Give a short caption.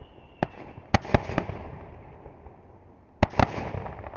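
Consumer aerial fireworks bursting.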